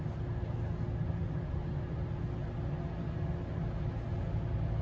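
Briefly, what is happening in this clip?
Kintetsu 1400 series electric train running, heard from inside the front of the car: a steady low rumble from the running gear with a constant hum over it.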